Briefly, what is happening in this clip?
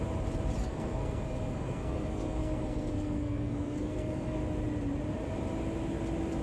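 Volvo B9TL double-decker bus on the move, heard from the upper deck: the steady drone of its six-cylinder diesel with a whine on top.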